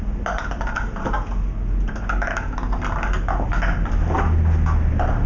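A plastic cup knocking and clattering on a tiled floor as a beagle puppy carries it in its mouth and plays with it, in a run of irregular light clicks and taps.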